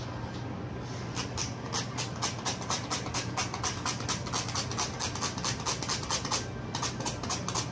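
Clear plastic packaging film crinkling as it is handled, a rapid run of crackling clicks at about six a second with a short break near the end, over a steady low hum.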